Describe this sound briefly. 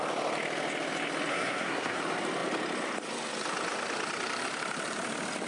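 Fiat 480 tractor's diesel engine running steadily while the tractor is driven along.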